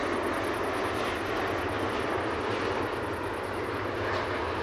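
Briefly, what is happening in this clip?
Twin jet engines of a Boeing 777 passing low and close as it lands.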